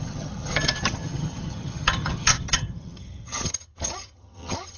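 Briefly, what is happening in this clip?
Work noises at a car's front brake: scattered clicks and knocks of metal tools and parts.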